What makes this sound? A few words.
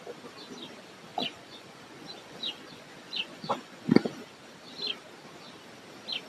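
bird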